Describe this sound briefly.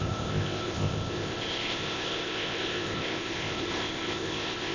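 Fire engine's pump running with a steady engine drone and a constant whine, under the rushing hiss of a hose jet spraying a burning car.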